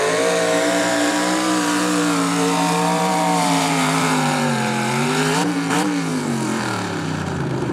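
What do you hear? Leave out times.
Pro stock mini pulling truck's engine running at full throttle under the load of a pulling sled.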